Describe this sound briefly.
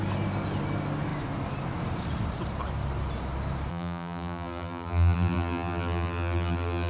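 A machine's engine running steadily.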